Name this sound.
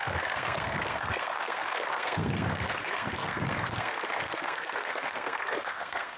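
applause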